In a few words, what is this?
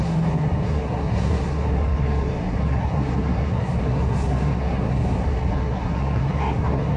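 bus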